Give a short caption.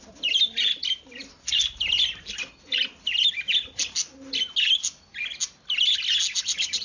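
A flock of budgerigars chattering and warbling, a dense run of quick chirps in bursts with short pauses between.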